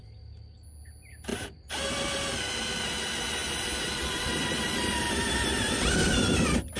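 Milwaukee M12 Fuel brushless hammer drill running in reverse, turning a scissor jack's screw: a steady motor whine for about four seconds that rises in pitch and grows louder near the end, then three or four short trigger bursts.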